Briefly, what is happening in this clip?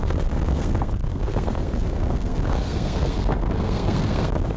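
Wind buffeting a handheld action camera's microphone as a skier picks up speed downhill, mixed with skis scraping over packed snow.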